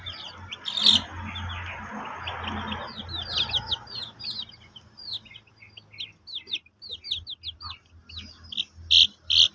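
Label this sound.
chick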